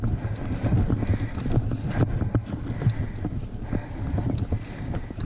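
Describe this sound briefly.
GT Pantera Elite mountain bike rattling and clattering over rough dirt singletrack, with tyres rolling over dirt and leaves and a steady wind rumble on the camera microphone.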